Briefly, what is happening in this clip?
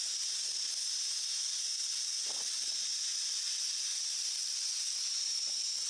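Steam hissing loudly and steadily from a 15-inch-gauge steam locomotive as it moves off, with steam blowing out low at the front from its open cylinder drain cocks.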